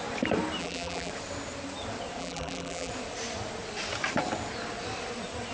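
Steady high-pitched insect drone in rural open air, broken by two sharp double clicks, about half a second in and again about four seconds in.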